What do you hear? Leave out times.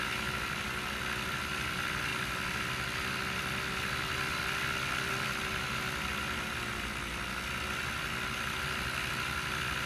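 Paramotor engine and propeller running steadily in flight, its pitch dipping slightly a few times.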